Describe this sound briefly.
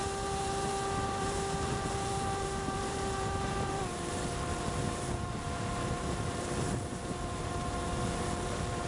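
Electric RC airplane's motor and propeller running at a steady high whine, heard from the plane's onboard camera over a rush of air noise.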